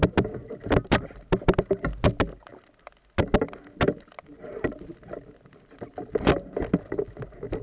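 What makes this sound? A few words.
underwater handling noise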